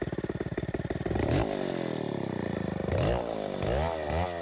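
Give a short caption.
Stihl 070 two-stroke chainsaw running at a steady low speed.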